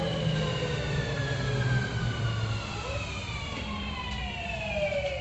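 Hitachi IGBT VVVF inverter and traction motors of a Tokyu 3000 series train, heard inside the car: a cluster of whining tones falling steadily in pitch over a low running rumble, as the train brakes into a station.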